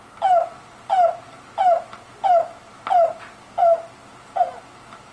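Bird call played back through a speaker: a series of eight short nasal notes, each slurring downward, evenly spaced about one and a half a second, ending about four and a half seconds in.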